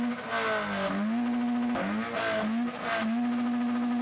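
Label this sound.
car engine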